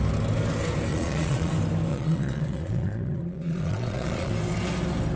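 Low steady droning tones under a rushing, rumbling noise that starts suddenly and thins out briefly a little past the middle, like traffic or a car going by.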